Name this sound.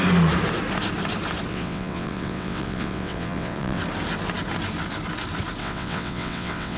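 ice in cup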